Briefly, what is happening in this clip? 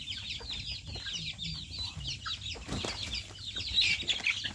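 Flock of chickens with young chicks: a constant stream of high-pitched peeping over clucking, with a few sudden louder sounds.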